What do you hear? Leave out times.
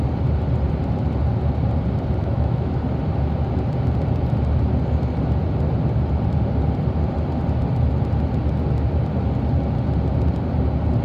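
Volvo 8500 articulated bus cruising at highway speed, heard from inside the passenger cabin: a steady low drone of engine and tyre noise.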